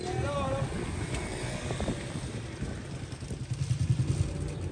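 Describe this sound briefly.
A small motorcycle engine running at the kerb.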